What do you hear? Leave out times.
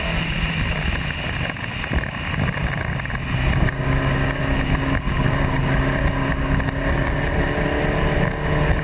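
SCCA Spec Racer Ford's engine at racing speed on track. Its note climbs and drops back several times as it pulls through the gears, over a steady rushing noise.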